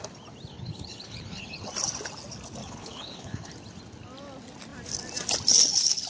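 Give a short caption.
Foul-hooked blue tilapia splashing at the pond surface as it is fought in to the bank.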